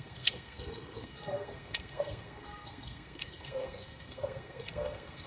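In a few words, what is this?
rooster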